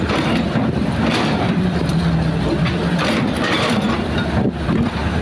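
Heavy diesel engine of a construction machine running steadily with a low drone, with irregular knocks and rattles over it.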